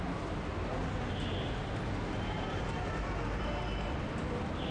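Steady low rumble of road vehicles and traffic.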